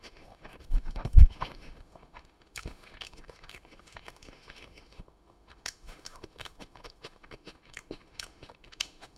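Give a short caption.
Close-miked chewing of sushi: irregular wet mouth clicks and pops.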